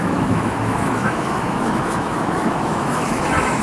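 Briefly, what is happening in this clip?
Steady street traffic noise from a busy city avenue, with cars passing and passers-by's voices in the background.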